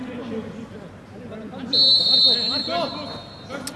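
Players' voices shouting across an empty stadium, with a referee's whistle blown once about two seconds in, held for about a second before it fades.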